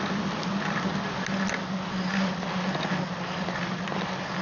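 Riding noise of a bicycle rolling along a paved trail: steady tyre-and-wind noise with a low hum. Two sharp clicks or rattles come close together about one and a half seconds in.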